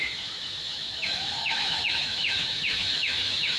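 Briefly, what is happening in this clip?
Animal calls.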